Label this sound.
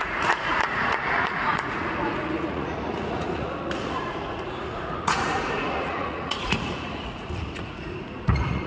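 badminton rally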